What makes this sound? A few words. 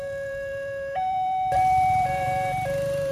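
level crossing alarm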